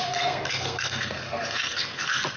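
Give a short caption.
Miniature stainless-steel toy utensils and cookware clinking and scraping as small spoons are picked up and dipped into a tiny pot: many light, irregular metal clinks.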